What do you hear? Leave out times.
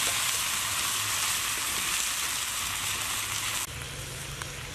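Whole quail frying in a hot wok over a wood fire, sizzling steadily with scattered pops and stirring scrapes.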